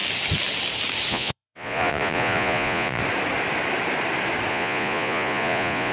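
Steady rushing of floodwater pouring into a flooded building, an even hiss of water that starts after a brief dropout about a second in; before it, a short stretch of outdoor wind noise.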